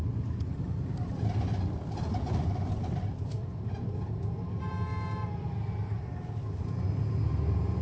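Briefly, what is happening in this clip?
Cummins ISL9 diesel engine of a NABI 40-SFW transit bus, heard from the rear seats as the bus drives.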